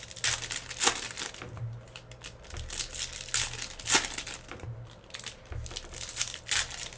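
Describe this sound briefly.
Foil trading-card pack wrappers crinkling and being torn open by hand, in irregular crackles and snaps.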